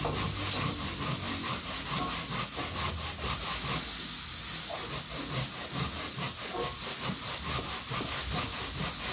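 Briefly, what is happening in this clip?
Chicken nuggets frying in hot oil in a pan, a steady sizzling hiss, with a metal spatula scraping and turning them now and then.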